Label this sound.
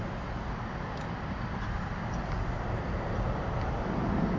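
wind noise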